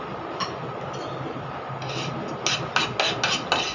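Metal spoons and forks clinking and scraping against plates and pans during a meal, with a few scattered clinks early and a quick run of clinks in the second half.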